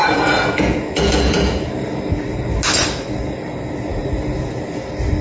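Metal saucepan clinking and knocking against a gas stove's grate and utensils: a short clatter about a second in and a sharp click about two and a half seconds in, over a low steady background.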